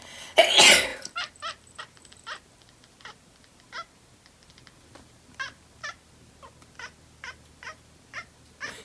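A person sneezes once, loudly, just under half a second in. A domestic cat answers with a string of about sixteen short meows, roughly one every half second, its typical response to its owner's sneeze.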